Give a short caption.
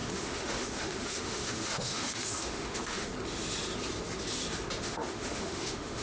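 Craft knife scratching through screentone on a drawing in short strokes. Later comes the rustle of the plastic tone sheet being lifted and peeled off the page, over a steady low hum.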